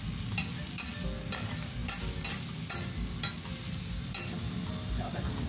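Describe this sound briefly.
Metal spatulas clacking and scraping on a steel teppan griddle as two okonomiyaki are flipped and pressed, over a steady sizzle of frying.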